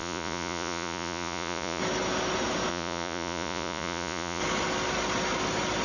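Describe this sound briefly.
CGR-155 compact micropiling and rotary drill rig running steadily: a constant mechanical hum with a faint steady whine, and a few light clicks now and then.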